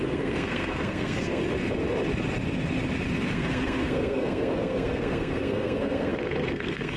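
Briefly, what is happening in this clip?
Yamaha RD400 air-cooled two-stroke twin running on the road, heard with heavy wind rush at speed.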